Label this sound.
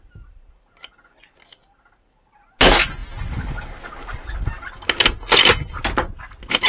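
rifle shot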